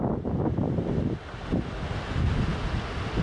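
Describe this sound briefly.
Wind buffeting the camera microphone over the rushing of a rocky river.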